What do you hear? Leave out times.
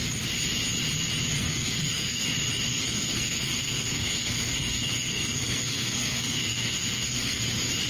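Night-time insect chorus.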